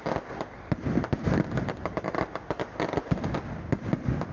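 Fireworks going off: a dense, irregular string of sharp bangs and crackles, many a second, with rockets streaking up and bursting overhead.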